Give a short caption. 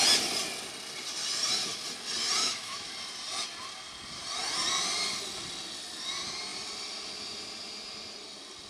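A giant electric RC monster truck's brushless motor and geared drivetrain whining, rising and falling in pitch as the throttle is worked.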